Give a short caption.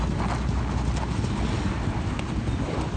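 Hoofbeats of a ridden horse on the arena footing, soft and fairly quiet.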